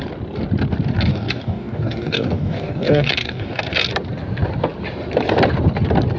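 Wind buffeting the microphone as a low rumble, with scattered knocks, clicks and rustles from a wet cast net and a plastic basket being handled while fish are taken out of the net.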